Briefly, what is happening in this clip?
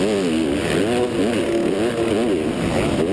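Motocross bike engine at race pace, revving up and falling off again and again as the rider shifts and brakes, under steady rushing wind noise.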